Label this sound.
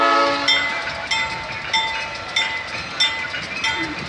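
train horn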